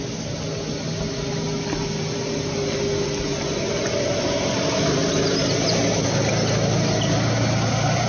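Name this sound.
engine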